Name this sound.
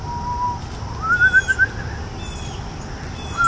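whistling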